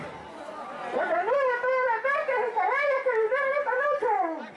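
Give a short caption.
A man wailing in a high falsetto, mock weeping.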